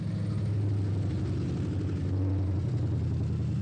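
Ford SVT Cobra Mustang's V8 engine and exhaust rumbling steadily at low revs as the car creeps along at walking pace.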